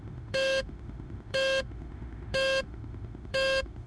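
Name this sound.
drone beeper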